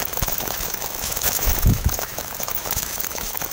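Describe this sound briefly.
Domestic pigeons cooing close by.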